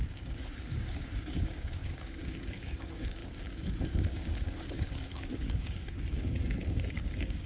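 Bicycle rolling along a dirt and gravel path: a steady low rumble of tyres and wind on the microphone, with many small crackles and rattles from the path and the bike.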